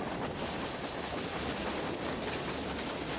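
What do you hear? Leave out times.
Passenger train running along the track, a steady rumble of wheels on rail with a few clacks, heard from an open carriage window.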